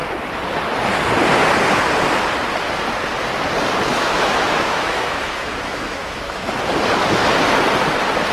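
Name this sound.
waves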